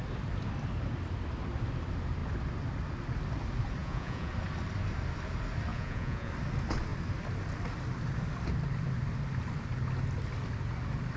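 Small motor boat under way: a steady low rumble from its motor, with wind and water noise. It cuts in abruptly just after the start.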